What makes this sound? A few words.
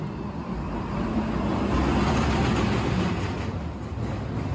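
roller coaster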